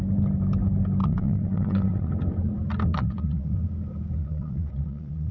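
Vehicle engine running steadily, heard from inside the cab while driving slowly over a rough dirt road, with a few knocks and rattles about one second and two and a half seconds in.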